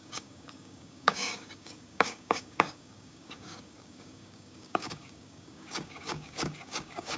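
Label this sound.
frying and chopping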